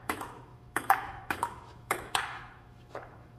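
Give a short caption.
Table tennis rally: the ball clicks sharply again and again as it bounces on the table and is struck by the paddles, the hits often coming in quick pairs.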